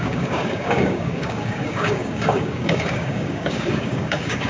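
Wooden spatula tossing and scraping noodles in a nonstick frying pan over a steady sizzle of the cooking sauce, with several sharp knocks of the spatula against the pan about a second apart.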